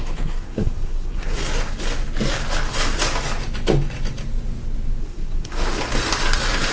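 Small electric motor of a Lima model tank locomotive whirring in stretches as the model is test-run back and forth along the track, with a few soft knocks as it is handled.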